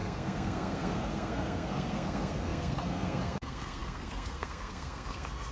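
Supermarket background noise: a steady even rumble and hiss with no distinct events. It drops abruptly about three and a half seconds in to a quieter, thinner room sound.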